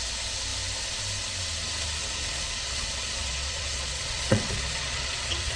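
Minced meat frying in a pan, giving a steady sizzling hiss, with a single knock about four seconds in.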